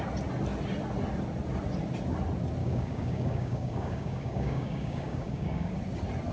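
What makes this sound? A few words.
terminal ambience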